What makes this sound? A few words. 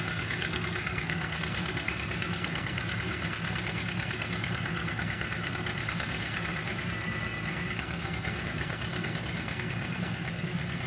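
diesel engine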